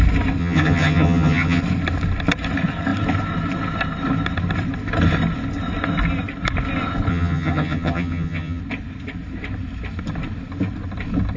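Wind buffeting the microphone of a camera on a sailing keelboat under way, over the rush of choppy water along the hull. A couple of short knocks cut through, about a third and just past halfway in.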